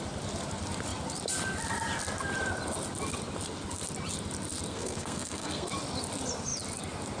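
A chicken clucking, with a short call about one and a half seconds in, over the soft crackle of bare hands scraping and crumbling dry earth.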